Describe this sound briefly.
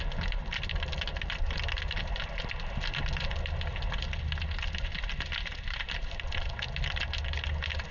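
Underwater ambience of dense, steady crackling clicks over a low rumble.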